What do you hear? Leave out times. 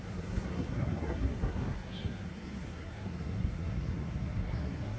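Strong wind and ocean surf breaking on a sandy beach: a steady, deep rush that swells and eases.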